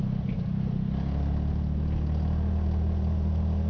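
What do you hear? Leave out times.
ATV engine running under way on a gravel road: a loud, steady low drone whose pitch steps down and back up a few times as the throttle changes.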